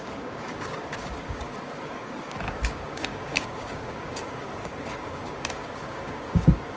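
Oracle cards being shuffled by hand: scattered soft flicks and snaps of cards sliding and riffling, with one dull thump about six and a half seconds in.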